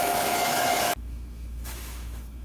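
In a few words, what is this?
hair dryer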